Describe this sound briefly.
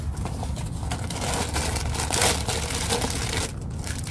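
Crinkling and rustling of a door's plastic vapor barrier being pushed about, with a few sharp clicks.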